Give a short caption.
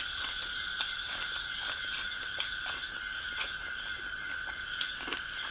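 Close-miked eating of corn on the cob: scattered soft clicks and smacks of teeth and lips working the kernels.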